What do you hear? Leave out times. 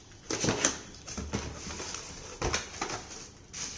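Cardboard shipping box being opened by hand: flaps pulled open, with irregular scrapes, knocks and rustles of the cardboard.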